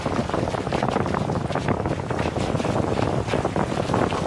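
Wind buffeting the microphone over water rushing and splashing along the hulls of a Hobie Getaway catamaran under sail.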